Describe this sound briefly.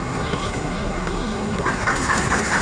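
Stylus scratching across a graphics tablet in quick back-and-forth sculpting strokes, three short runs of them.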